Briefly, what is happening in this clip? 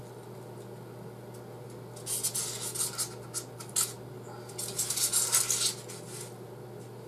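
Marker tip scratching across the rough, putty-coated foam of a pillar in several runs of drawing strokes, over a steady low hum.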